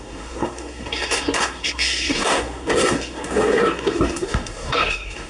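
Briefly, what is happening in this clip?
Breakfast dishes being handled on a kitchen bench.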